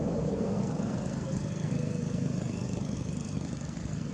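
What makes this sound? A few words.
engine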